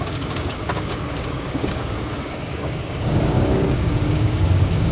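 Camper van driving on the road, heard from inside the cab: steady engine and tyre noise that gets louder about three seconds in.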